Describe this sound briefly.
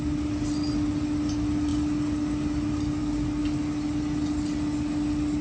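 Workshop machinery running with a steady hum on one constant pitch over a low rumble.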